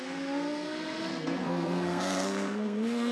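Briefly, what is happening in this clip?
Sports car engines accelerating hard through the gears, the engine pitch climbing and falling back sharply at each upshift, several times over.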